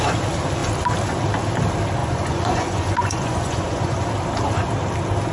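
Chicken stir-fry sizzling in a frying pan on a gas hob while it is turned with a wooden spatula and a metal spoon. There are three sharp clinks of the spoon against the pan: about a second in, and twice more around two and a half to three seconds in.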